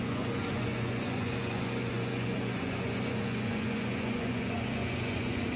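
Mahindra Arjun tractor's diesel engine running at high revs under load as it pulls against another tractor hitched behind it: a loud, steady drone that holds one pitch.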